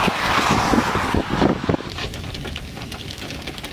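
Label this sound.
rain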